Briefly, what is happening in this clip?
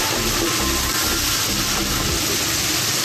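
Chicken pieces sizzling steadily in hot oil in a wok while being turned with a wooden spatula, as the spices are fried in.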